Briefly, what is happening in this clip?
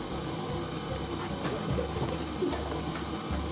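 KitchenAid Artisan stand mixer running steadily, its wire whisk beating a thick mascarpone and egg-yolk cream in the steel bowl.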